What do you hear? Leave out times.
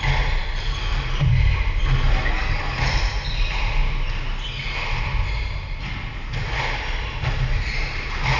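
Squash rally.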